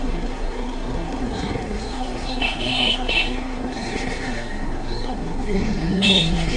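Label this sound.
car horn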